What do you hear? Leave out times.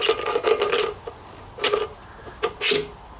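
Light metallic clinks and knocks from a carburettor flange and its fittings being handled and fitted over the manifold studs, in several short clusters.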